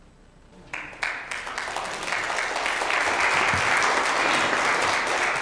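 Congregation applauding. It begins about a second in after a short quiet, swells to a steady level, then tapers off near the end.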